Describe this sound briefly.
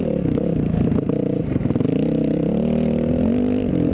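Off-road motorcycle engine under load, revving up and down as the rider works the throttle and shifts, heard close from the rider's own helmet camera.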